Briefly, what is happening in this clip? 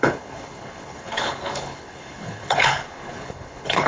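Metal gas-stove burners being put into a tub of soapy water, clinking and knocking against the submerged metal grates and the tub a handful of times.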